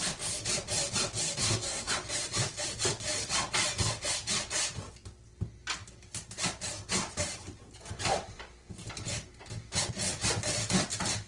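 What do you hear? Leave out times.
Hacksaw cutting through a broom's wooden handle.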